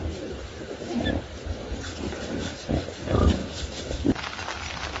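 Pigs grunting as they root through the forest floor: a few short, low grunts, the loudest about two-thirds of the way in. Near the end a steady hiss takes over.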